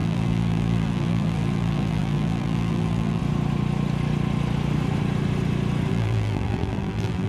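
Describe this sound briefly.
Portable fire pump engine running steadily under test while the pump is primed with water poured from a bucket.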